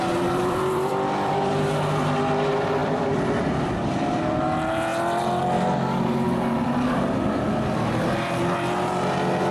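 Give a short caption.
Vintage modified stock cars racing around an oval track, their engines rising in pitch down the straights and falling off into the turns, in repeated waves lap after lap.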